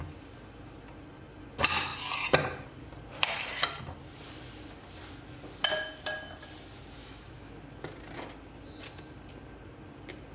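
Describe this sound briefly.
Knife cutting a peeled bottle gourd on a plate: scattered knocks and short scrapes at irregular intervals.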